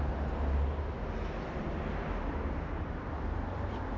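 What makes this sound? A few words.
traffic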